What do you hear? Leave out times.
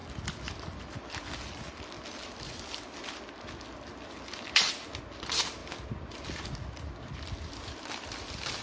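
Plastic mailer bags and their clear wrapping film rustling and crinkling as they are handled.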